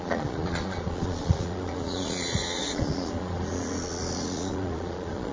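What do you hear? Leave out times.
2002 Cat EP18K battery-electric forklift working its mast and driving, with a steady electric motor hum and whine that holds several low tones.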